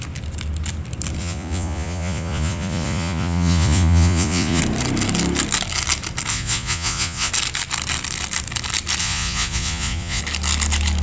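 Crinkling and crackling of a plastic seasoning sachet of Royco chicken stock powder as it is squeezed and shaken out over a bowl, the quick crackles thickest in the second half. A low rumble runs underneath.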